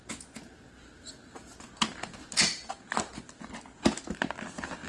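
Cardboard retail box of a Blue Yeti X microphone being handled and opened by hand: a run of uneven sharp scrapes, taps and crackles of card. The loudest comes about two seconds in.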